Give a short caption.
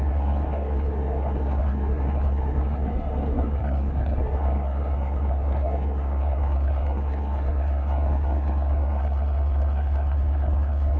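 Cessna 152's four-cylinder Lycoming engine and propeller running steadily, heard from inside the cockpit as a loud, deep drone.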